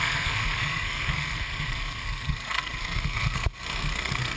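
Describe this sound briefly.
Modified 196cc Honda GX200-type single-cylinder four-stroke kart engine, tuned to about 24 hp, running hard on track. Its note rises and falls repeatedly as the kart accelerates out of corners and slows into them.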